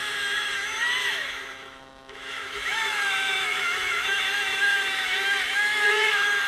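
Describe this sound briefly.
Husqvarna chainsaw run at full throttle in several bursts while cutting limbs.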